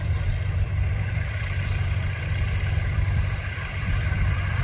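Distant Cessna 172 Skyhawk's piston engine running at low taxi power, heard as a steady low rumble.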